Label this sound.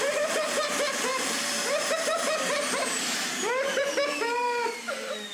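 vacuum cleaner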